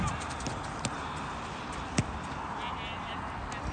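Footballs being kicked and dribbled on artificial turf: a handful of sharp, separate thuds of foot on ball, over faint distant voices.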